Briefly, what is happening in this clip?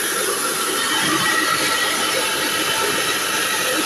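Small rice mill running steadily as it hulls paddy, a dense hissing rush of grain and husk through the machine with a few steady high tones over it.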